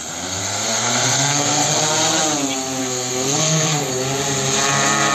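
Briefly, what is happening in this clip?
Multi-rotor agricultural spraying drone's propellers and motors buzzing in flight.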